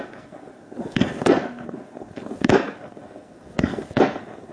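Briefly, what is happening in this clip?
Aerial fireworks bursting overhead.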